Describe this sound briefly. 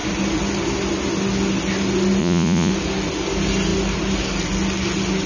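Oil sizzling steadily under a ragi roti frying on a hot flat griddle (tawa), just after it has been flipped and oiled.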